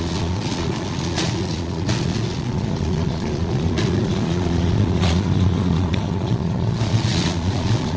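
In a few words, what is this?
plastic bag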